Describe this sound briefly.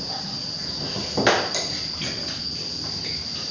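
Steady high-pitched cricket trill, with a few clinks of spoons and forks on plates.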